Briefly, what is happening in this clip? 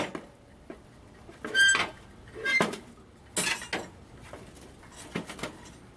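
Metal tongs and the metal lid of a propane furnace knocking and clinking against steel.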